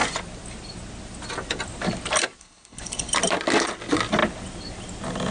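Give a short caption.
Irregular metallic clicks and clinks of a wrench and a battery cable terminal being fitted and tightened onto a car battery's positive post.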